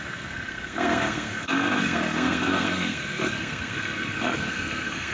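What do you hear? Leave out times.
Dirt bike engine revving up and easing off again and again with the throttle while riding a rough trail, with scattered knocks and rattles as the bike crosses bumps.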